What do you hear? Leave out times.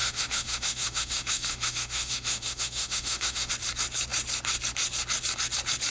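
Toothbrush bristles scrubbing a .22 rimfire suppressor part in fast, even back-and-forth strokes, working off fouling softened by foam cleaner.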